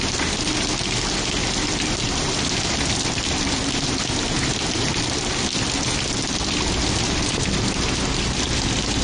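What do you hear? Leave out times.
Steady rain falling on a wet paved street, a continuous hiss dotted with many small drop taps.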